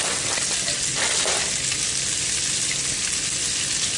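Shredded cabbage and carrot coleslaw sizzling in hot duck fat in a skillet: a steady frying crackle, with a few louder pops in the first second and a half.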